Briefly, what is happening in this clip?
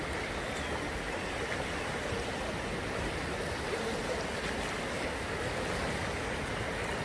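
Small waves washing and breaking on the shore: a steady, even rush of water.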